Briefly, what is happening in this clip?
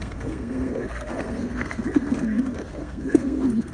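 Domestic pigeons cooing.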